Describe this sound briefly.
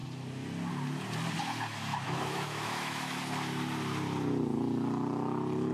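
Small rally hatchbacks driven hard on a wet, slushy surface: engines revving up and down, with a rush of tyre and spray noise.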